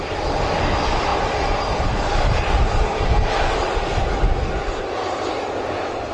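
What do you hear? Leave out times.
Turbofan engines of an Airbus A321neo running on the runway.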